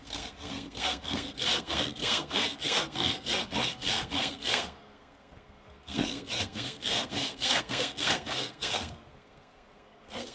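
Tenon saw cutting across a softwood batten by hand, in quick even strokes of about three a second. It saws in two runs with a pause of about a second between them, then gives a last short stroke near the end. The saw is cutting down one side of a trench (housing joint) to its marked depth line.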